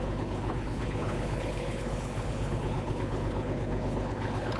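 Fishing boat's engine running steadily, a low droning hum, with water rushing along the hull.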